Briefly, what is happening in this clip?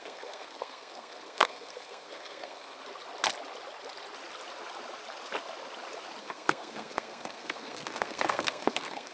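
Water running and trickling steadily.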